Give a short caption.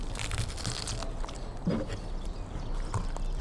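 A raw goose being cut up with a knife on a wooden cutting board: irregular knocks, taps and thuds of the carcass, knife and hands against the wood, scattered throughout.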